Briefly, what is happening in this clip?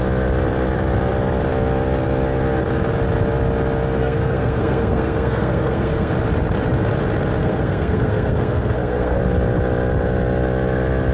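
Motorcycle engine running on the road.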